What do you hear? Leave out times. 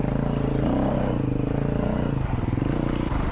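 Dirt bike engine running at low revs as the bike picks its way over rocky ground, the pitch wavering gently with small throttle changes.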